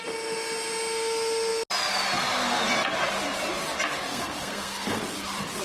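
Motor of an edge-band trimming machine running with a steady hum. It cuts off abruptly under two seconds in, giving way to wooden boards being handled on a table, with sharp knocks about three and four seconds in and a softer one near five.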